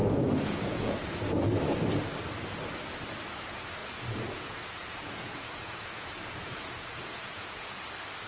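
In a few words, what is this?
thunderstorm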